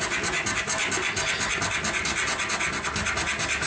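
Scratching the coating off the panels of a Christmas advent scratchcard: a steady run of quick, even scratching strokes.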